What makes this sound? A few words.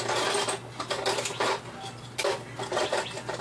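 hand tools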